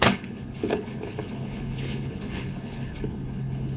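A sharp click about a quarter second in, then a few faint scattered clicks and taps. A low steady hum comes in partway through.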